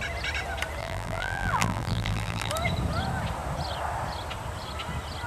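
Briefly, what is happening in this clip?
Farm animals calling: about a dozen short calls, each rising and falling in pitch, scattered through the stretch over a steady low rumble and light clicking.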